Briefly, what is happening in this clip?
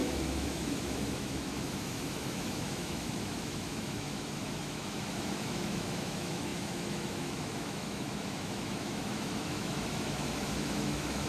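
A Metro Cammell MTR M-train moving through the platform, making a steady low rumble with humming tones from its running gear.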